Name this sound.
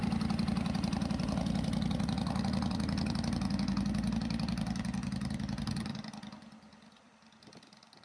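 motorcycle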